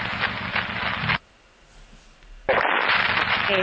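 Police radio scanner recording: the hiss of an open two-way radio transmission cuts off about one and a half seconds in. After a short quiet gap a new transmission keys up with hiss, and a voice says "okay" near the end.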